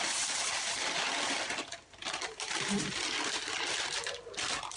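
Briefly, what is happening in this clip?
Baking parchment paper crinkling and rustling in irregular bursts as hands fold and press it around a joint of meat to wrap it into a parcel.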